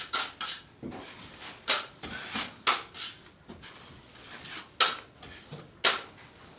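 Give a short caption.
Steel putty knife and trowel scraping and spreading joint compound (Boral) over mesh-taped joints of a hardiflex fibre-cement ceiling: a long run of short, sharp scraping strokes in quick clusters, with brief pauses between.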